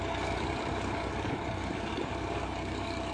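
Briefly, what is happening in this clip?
Tractor's diesel engine working steadily under load while pulling a mouldboard plough through dry, hard soil.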